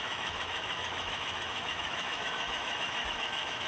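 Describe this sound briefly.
ESU LokSound decoder's GE diesel prime mover sound played through a Bowser dual cube speaker in an HO scale BC Rail Dash 9 model, running steadily with a fast, even chug and faint whine. The small speaker gives it strong treble and little bass.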